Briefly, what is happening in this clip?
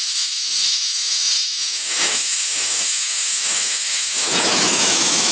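Oxy-fuel torch flame hissing steadily as it heats a clamped steel brace to relax it into its bend.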